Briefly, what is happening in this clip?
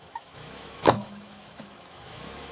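A car tyre crushing bell peppers and other crunchy items on asphalt.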